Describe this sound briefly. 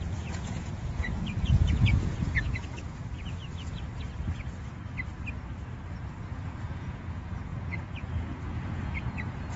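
Young chickens, six to seven weeks old, peeping: scattered short, high peeps, several close together at times.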